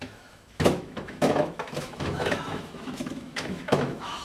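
Clatter of gear being shifted and packed, with a 5-gallon plastic bucket knocking against other things. A sharp knock comes about a second in, more knocks and rustling follow, and two more knocks come near the end.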